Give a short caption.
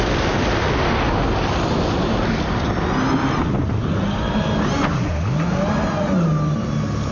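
Kawasaki Ultra 300X personal watercraft running at speed, its engine under a heavy rush of wind and spray on the hull-mounted camera.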